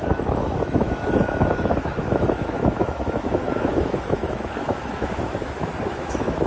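Wind buffeting the microphone aboard a moving river cruise boat, in irregular gusts over a steady low rumble from the boat.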